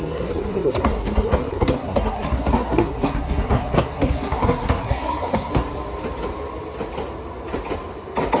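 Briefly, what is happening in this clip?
Hiroden Green Mover low-floor tram pulling away: its traction motors whine steadily higher as it accelerates, while the wheels clack over rail joints.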